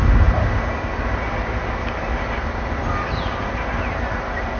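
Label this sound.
outdoor ambience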